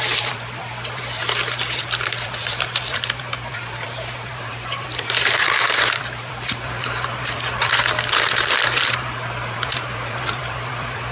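Sheets of lined paper being crumpled and torn by hand: scattered small crinkles, with two louder rustling bursts about five and eight seconds in, over a steady low hum.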